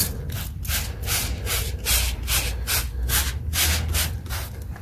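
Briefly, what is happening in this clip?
Plastic trigger spray bottle squirting liquid onto a pork roast.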